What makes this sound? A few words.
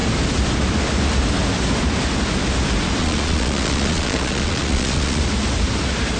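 waterfall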